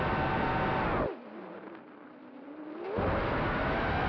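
Brushless motors and propellers of a Shendrones Krieger mini racing quadcopter whining at high throttle. About a second in the whine drops away sharply, its pitch sagging as the throttle is cut. About three seconds in it climbs back up to full throttle.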